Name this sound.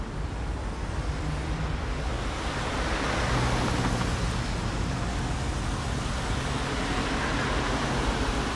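ambient noise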